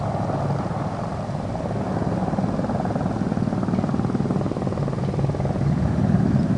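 Boeing AH-64D Apache attack helicopter in display flight: the whine of its twin turboshaft engines and a fast, even beat of the main rotor blades, a little louder from about one and a half seconds in.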